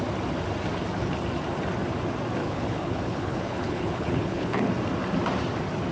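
Pan of chicken curry cooking on a gas stove: a steady hiss, with a couple of faint clicks near the end.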